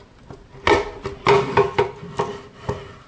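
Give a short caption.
Clicks and knocks from handling a metal avionics enclosure and hand tools during a teardown: a busy run of knocks with a short metallic ring.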